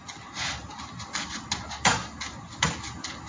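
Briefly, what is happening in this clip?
Plastic spatula tapping and scraping against a nonstick frying pan while folding a flatbread: a few sharp clicks and light scrapes.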